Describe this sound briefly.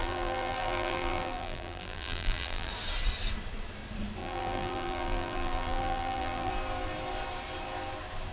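Loaded rock hopper cars of a freight train rolling past with a steady low rumble.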